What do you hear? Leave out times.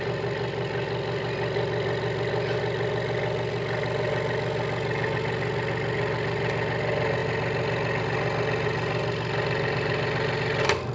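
Hegner Multicut 2S scroll saw running, its blade sawing through a small wooden blank with a steady rattling buzz.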